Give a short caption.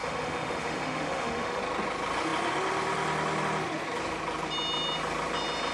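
Forklift with a paper roll clamp attachment running.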